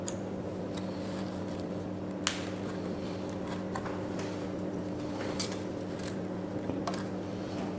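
A few light clicks and taps as a laptop motherboard, with its heatsink and fan attached, is handled and turned over on a towel, over a faint steady hum.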